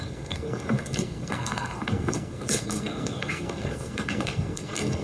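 Close-up chewing mouth sounds: scattered small wet clicks and smacks, with one sharper click about two and a half seconds in.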